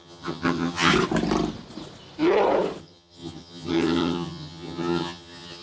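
Giant pandas giving three loud calls, the last one longer and held at a steady pitch: aggressive calls from one panda toward the other.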